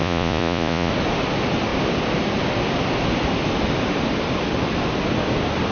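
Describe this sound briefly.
Steady noise of flowing river water, an even unbroken hiss.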